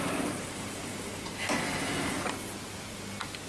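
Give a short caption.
R2-D2 dome drive, a Pitman gear motor at 19.7:1, turning the aluminium dome slowly with a low, quiet whirr and no grinding.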